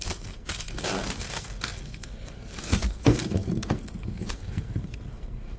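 Crinkling, rustling and tearing of the wrapper strip on an L.O.L. Surprise ball as it is peeled off by hand. The crackles come irregularly and thin out near the end.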